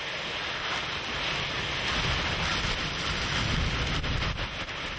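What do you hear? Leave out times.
Hurricane-force wind and driving rain, with gusts buffeting the microphone in a heavy low rumble.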